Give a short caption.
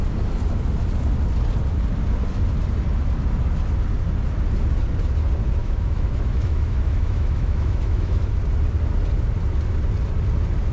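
Steady engine and road noise inside a motorhome's cab at highway speed: a deep, even rumble with a faint steady hum above it.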